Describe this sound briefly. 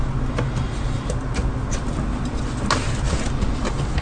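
Clicks of a controller card and ribbon cable being handled and seated.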